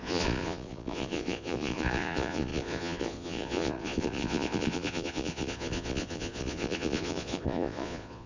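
Small dauber brush scrubbing black wax shoe polish into the toe of a leather shoe, with quick, even back-and-forth strokes several times a second, which stop shortly before the end.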